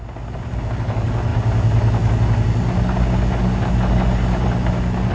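Low steady hum with a faint crackle, fading in from silence and beginning to fade out near the end.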